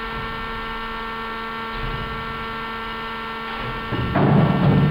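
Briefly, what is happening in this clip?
Steady electrical hum made of a ladder of level tones.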